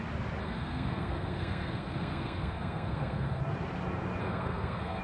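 A golf club striking the ball off the tee: one sharp crack near the end, over a steady distant engine hum.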